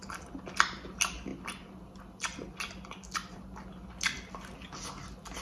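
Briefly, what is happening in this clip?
A person chewing and biting baked chicken drumsticks with a full mouth.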